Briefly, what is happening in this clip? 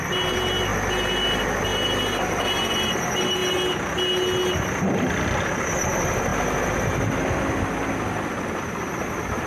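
JCB backhoe loader's diesel engine running under work.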